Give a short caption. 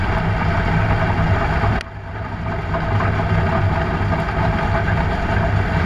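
Race car's V8 engine heard from inside the cockpit, running at steady, unchanging revs with no revving up or down.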